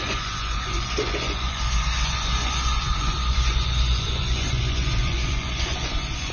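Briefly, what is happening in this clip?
Small electric water pump running: a steady motor hum with a hiss.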